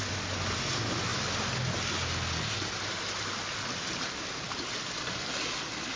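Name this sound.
motorboat engine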